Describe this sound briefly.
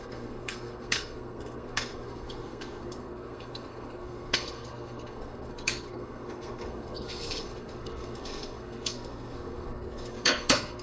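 Hand wire cutters snipping through a bundle of wires on a computer circuit board, with metal tools and parts clinking on the workbench.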